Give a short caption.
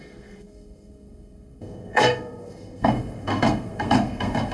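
Wooden chopsticks knocking and scraping against a nonstick frying pan as a pat of butter is pushed around to melt.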